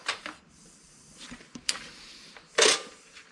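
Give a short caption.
A cordless drill run in short bursts, several times, driving screws out of the casing of a Honda Insight hybrid battery pack being taken apart, with clunks and rattles of plastic and metal parts being handled in between.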